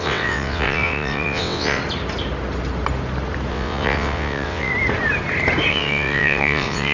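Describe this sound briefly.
Small birds chirping and twittering over a steady low rumble, with scattered sharp clicks.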